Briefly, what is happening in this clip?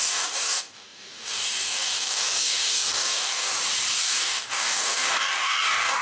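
Airbrush spraying.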